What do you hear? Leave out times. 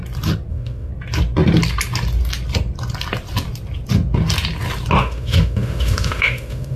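Slime being squished and worked by hand: a run of small sticky clicks and crackles.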